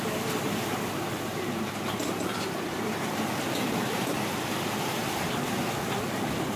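Steady noise of a sport-fishing boat under way: engine running and wake water washing astern. A few brief knocks come in the middle, and a short shout comes at the very end.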